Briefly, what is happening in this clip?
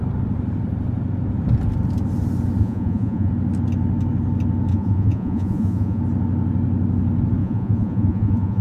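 Straight-piped 5.7L Hemi V8 of a 2013 Chrysler 300C (gutted cats, no resonators or mufflers), heard from inside the cabin.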